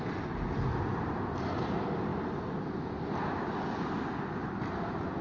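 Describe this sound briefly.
Steady rumbling noise of an ice rink during a hockey game, with faint clicks and scrapes now and then.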